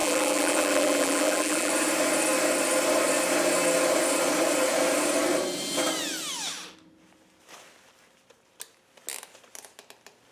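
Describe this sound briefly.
Cordless drill spinning an 80-grit nylon abrasive wheel against painted sheet steel, grinding paint out of a body-panel crease. It runs in spurts.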